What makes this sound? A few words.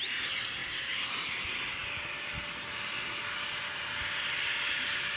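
power tool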